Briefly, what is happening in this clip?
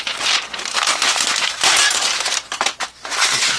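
Packing tape and a paper protective strip being peeled off a new laser printer's plastic paper tray and handled, a dense irregular run of crinkling and crackling.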